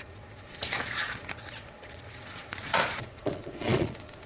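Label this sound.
pot lid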